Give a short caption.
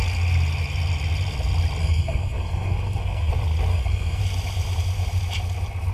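Marsh boat engines running hard and steadily as the boats push up a narrow, overgrown ditch.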